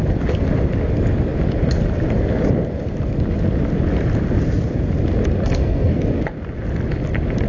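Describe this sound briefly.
Heavy wind buffeting on a bike-mounted camera's microphone during a fast mountain-bike descent, mixed with the tyres rumbling over a wet dirt trail. Sharp knocks and rattles from the bike hitting bumps come through here and there.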